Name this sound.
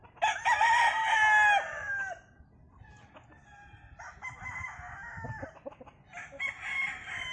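rooster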